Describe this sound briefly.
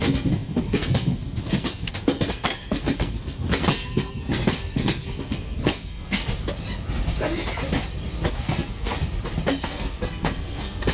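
A passenger train rolling, heard from on board. Its wheels clatter over rail joints and yard points in a dense, irregular run of clicks over a steady rumble.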